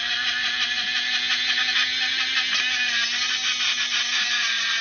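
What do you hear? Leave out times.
Dremel rotary tool grinding through a stuck steel bearing outer race in a motorcycle wheel hub, to cut the race in half and free it: a steady high whine over a harsh grinding hiss.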